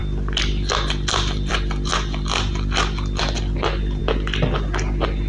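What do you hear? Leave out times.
Close-miked chewing of crisp deep-fried food.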